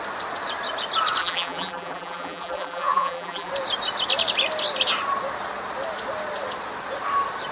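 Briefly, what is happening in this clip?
Wild songbirds singing.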